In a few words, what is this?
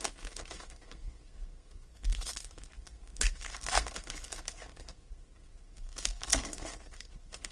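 foil wrapper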